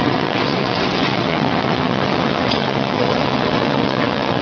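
Steady rushing noise and low hum of a fish room's aquarium pumps, filters and aeration running, with a couple of light clicks.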